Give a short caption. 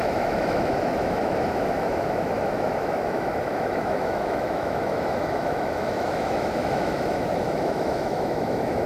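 Steady wash of breaking surf on a sandy beach, with wind noise on the microphone.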